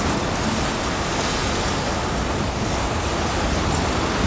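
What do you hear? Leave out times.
Freight train tank cars rolling past on steel wheels: a steady rumble of wheels on rail with clacking over the rail joints, and a faint high wheel squeal now and then on the curve.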